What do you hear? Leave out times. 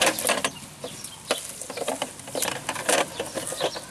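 Irregular clicks, knocks and rustles of plastic toy vehicles being handled.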